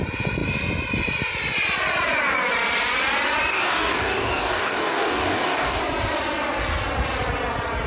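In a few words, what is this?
model jet turbine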